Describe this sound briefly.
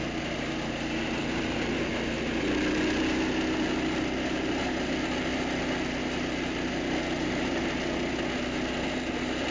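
Speedex garden tractor's engine running steadily under way at speed, its drive geared up with a smaller belt pulley.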